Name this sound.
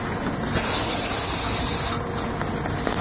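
thread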